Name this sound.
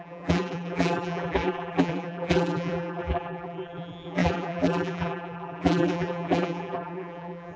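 fireworks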